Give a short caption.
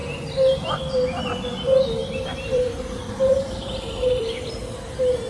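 Outdoor wildlife ambience.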